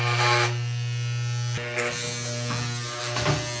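An old corded electric hair clipper with a plastic guard buzzing steadily. It rasps brighter in the first moment as it cuts into hair behind the ear, then runs on with small changes as it is moved over the head.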